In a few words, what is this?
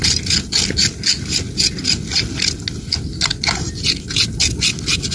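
scratching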